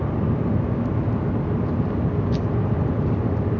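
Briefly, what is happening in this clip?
Steady low drone of ship diesel engines: a constant rumbling hum with a few faint ticks.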